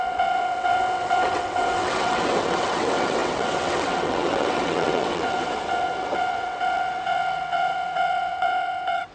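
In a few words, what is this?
crossing bell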